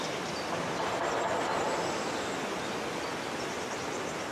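Outdoor ambience: a steady hiss with a few faint bird chirps, and a brief swell of noise between one and two seconds in.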